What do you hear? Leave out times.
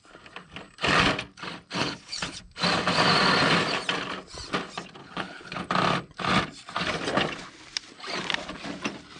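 Element RC Enduro Trail Walker crawler's small electric motor and geartrain whining in bursts as it climbs over rocks.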